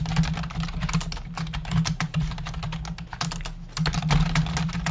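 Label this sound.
keyboard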